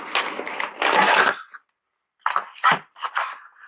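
Cardboard packaging handled by cotton-gloved hands: a flap of the box's corrugated cardboard insert is rubbed and pulled up. There is a run of scraping and rustling for the first second and a half, then a few short knocks and scrapes of cardboard.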